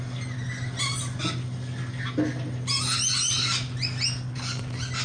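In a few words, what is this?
lorikeet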